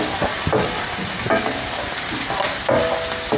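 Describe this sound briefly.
Diced onions sizzling in bacon fat in a stainless steel skillet, with a steady hiss. A wooden spatula stirs them and knocks against the pan several times, each knock leaving a short metallic ring.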